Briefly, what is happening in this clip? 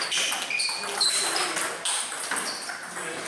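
Table tennis ball being struck back and forth in doubles rallies: short, sharp clicks of the ball off the paddles and bouncing on the table, with pauses between points. Indistinct voices talk underneath.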